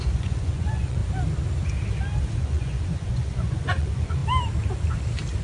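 Scattered short high animal chirps and squeaks over a steady low rumble, with one arched call about four and a half seconds in.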